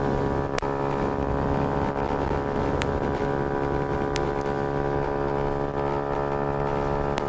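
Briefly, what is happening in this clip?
Modified Honda Ruckus scooter engine running at a steady cruising speed, a steady drone that holds one pitch after climbing just before.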